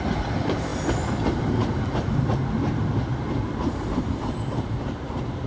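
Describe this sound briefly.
NJ Transit Comet passenger coaches rolling past as the train pulls out of the station, with a steady rumble of wheels on rail.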